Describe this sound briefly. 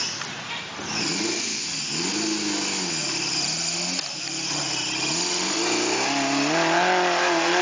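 Off-road rock buggy's engine revving up and down under load as it crawls and climbs.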